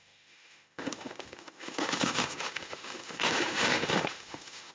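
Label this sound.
packaging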